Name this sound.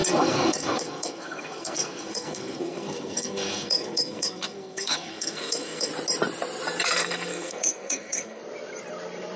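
cutting torch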